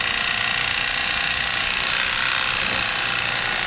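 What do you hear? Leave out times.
Electric fillet knife running steadily as it cuts through a fish.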